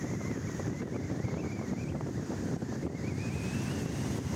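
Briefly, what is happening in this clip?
Strong wind buffeting the microphone over the steady wash of storm-driven sea waves on the shore.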